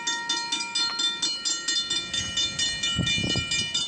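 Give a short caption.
Railroad grade-crossing warning bell ringing in rapid, even strikes while the crossing lights flash and the gates come down for an approaching train.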